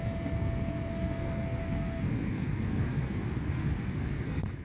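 Wind buffeting the microphone over the wash of small Caspian Sea waves breaking on a sandy shore. A thin steady tone sounds for about the first two seconds, and a single sharp click comes near the end.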